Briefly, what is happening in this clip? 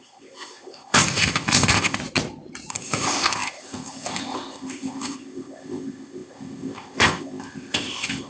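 A plastic DVD case and disc being handled.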